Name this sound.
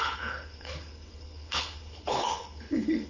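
hand clap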